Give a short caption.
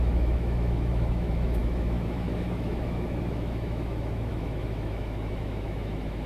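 Piper Tri-Pacer's four-cylinder Lycoming engine and propeller droning steadily, heard inside the cabin.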